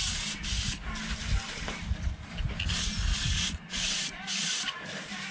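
Can of compressed air duster sprayed through its straw at a pleated metal hydraulic/transmission strainer, hissing in several short bursts to blow leftover gunk out of the pleats.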